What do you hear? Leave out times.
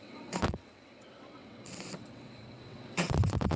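Arc welding on a worn brake caliper pin held in a lathe chuck, building up the undersized pin with weld metal. The arc crackles in several short bursts.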